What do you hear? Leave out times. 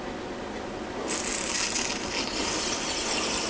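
A wine taster's faint slurp, drawing air through a mouthful of white wine to aerate it.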